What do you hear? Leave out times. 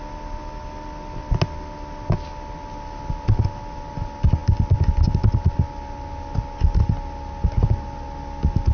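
Computer keyboard typing in short bursts of rapid keystrokes, after a couple of single clicks, over a faint steady hum.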